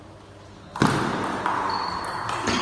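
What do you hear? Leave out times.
Table tennis ball struck in a rally.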